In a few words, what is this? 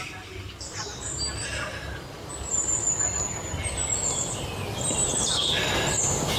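breathing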